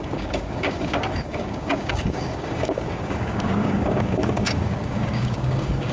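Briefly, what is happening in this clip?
Scattered clicks and light metallic knocks as the sheet-metal hood side panel of a 1932 Ford roadster is unlatched, worked free and lifted off, over a steady low hum.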